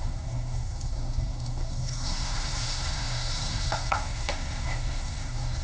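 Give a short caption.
Dollops of marinade batter frying in hot oil, sizzling steadily over a low hum, with a metal spoon clinking against the bowl and pot rim in short clusters of quick taps several times as the batter is spooned in.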